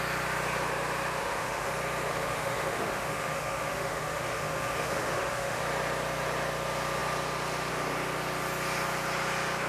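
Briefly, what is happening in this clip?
Pressure washer running steadily, its high-pressure water jet hissing against a transmission case over the machine's constant hum.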